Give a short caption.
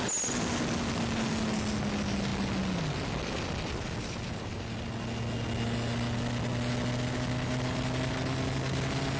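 Turbocharged Suzuki Hayabusa inline-four engine running hard at speed, with heavy wind rush on the microphone.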